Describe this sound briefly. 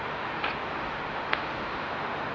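Downy woodpecker pecking at a metal-mesh tube feeder.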